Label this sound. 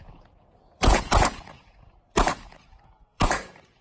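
pistol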